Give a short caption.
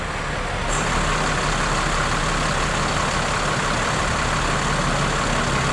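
Diesel engine of a Mercedes-Benz OH 1526 coach idling steadily.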